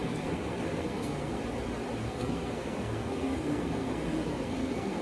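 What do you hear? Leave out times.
Steady background hum, like a fan or air conditioner running, with faint low tones drifting in and out.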